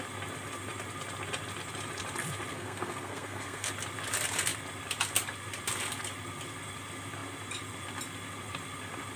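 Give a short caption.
Water at a rolling boil in a stainless steel pot, bubbling steadily.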